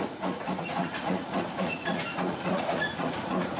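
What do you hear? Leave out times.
Industrial saddle tank steam locomotive working a freight train: a quick, even run of exhaust beats over steam hissing, growing louder as it approaches and draws past.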